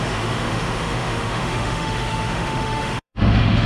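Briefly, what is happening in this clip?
Tractor engines and farm machinery running steadily, first heard from inside a tractor cab. The sound changes abruptly several times.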